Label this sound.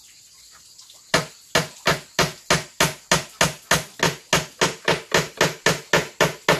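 wood striking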